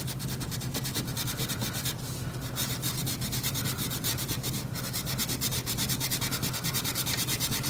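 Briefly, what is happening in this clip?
Wax crayon rubbed over paper in quick back-and-forth strokes as an area is colored in, faint and steady.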